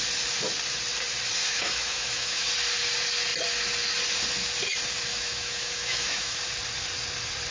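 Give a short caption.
Steak sizzling as it sears in hot butter in a pan, with a few sharp clicks and scrapes of a utensil against the pan as the meat is moved around.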